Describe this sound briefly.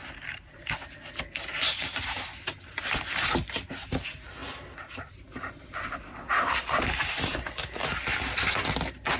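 Sheets of paper and a book of alphabet sticker sheets being flipped and handled, rustling and crinkling with irregular light taps and scrapes.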